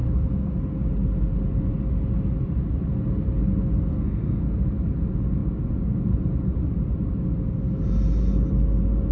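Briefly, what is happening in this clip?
Inside a moving car: steady low road rumble from the tyres and engine, with a faint hum that rises slightly in pitch.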